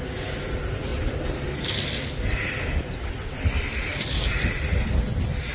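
Rural pasture ambience: a steady high buzz of insects over an uneven low rumble of wind on the microphone, with a few faint short soft noises in between.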